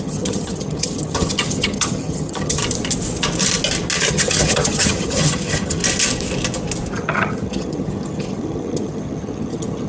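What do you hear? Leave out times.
Scattered clicks and crackling of hands handling a raw, spice-rubbed pork roast and setting it down into a slow cooker's pot.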